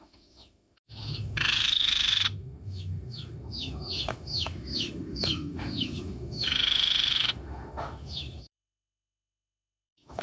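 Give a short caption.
Crescent-chested babbler (tepus pipi-perak) calling.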